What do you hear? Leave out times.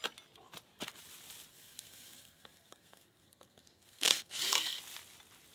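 Scattered knocks from timber being handled.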